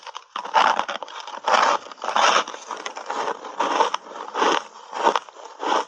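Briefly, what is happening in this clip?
Dry, crunchy block ice coated in matcha tea and milk powder being bitten and chewed close to the microphone.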